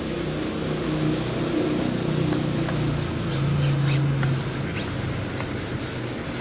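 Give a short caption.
Cotton ball rubbing machine oil over sheets of printed bond paper: a continuous rubbing with small scratchy clicks.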